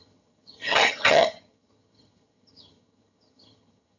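Two short, loud, sharp breath sounds close together at the mouthpiece of a three-ball incentive spirometer, about a second in.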